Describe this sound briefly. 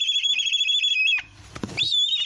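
Black kite calling: a few short rising whistles.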